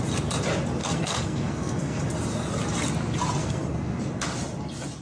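A steady low mechanical rumble, with a few sharp clicks and scrapes from a knife and gloved hands working a salmon on a plastic cutting board. The rumble fades just before the end.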